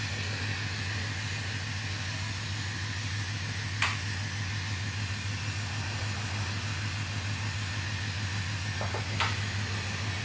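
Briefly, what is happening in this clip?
Steady hiss of a lampworking glass torch over a low, even hum, with a few sharp clinks of glass rods and tools.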